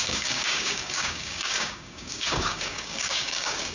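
Scattered light clicks and rustles of packaging and small objects being handled on a tabletop.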